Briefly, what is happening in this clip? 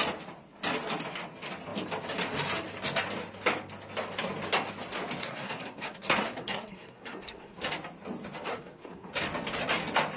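A young bull tethered by a chain at a feed trough, moving about so that the chain and stall fittings clank and knock irregularly.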